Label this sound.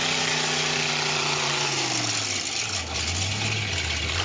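car engine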